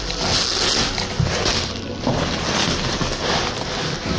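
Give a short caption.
Handling of a cardboard shipping box and its packing by hand: flaps and wrapping rustling and scraping in a string of short, irregular bursts as the contents are dug out.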